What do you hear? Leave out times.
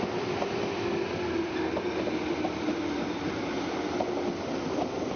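A Tobu 9000 series electric commuter train passing slowly through a station on a curve.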